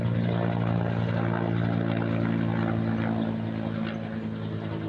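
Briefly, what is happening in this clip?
Bell 205/214-series helicopter flying overhead.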